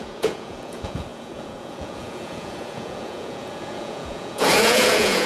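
Countertop blender switched on about three-quarters of the way in, its motor running loud and steady as it purées tomato quarters with vinegar and egg white. Before that there are a couple of clicks and a low steady background hum.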